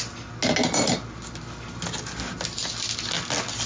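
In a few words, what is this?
plastic film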